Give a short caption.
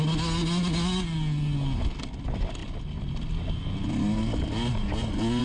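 Motocross dirt bike's engine on the track, revving up and falling back again and again as the rider works the throttle through the corners and straights.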